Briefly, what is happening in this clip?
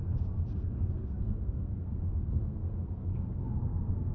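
Steady low rumble of road and engine noise inside a moving car's cabin.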